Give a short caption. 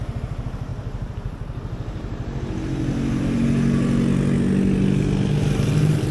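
Small Yamaha motor scooter engine running while it is ridden, with wind noise on the microphone and other traffic passing.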